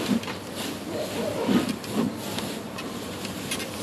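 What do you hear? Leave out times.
Hands scooping and turning a dry feed mix of chopped straw, bran and grain in a trough: a steady rustle and scrunch of crackly chaff.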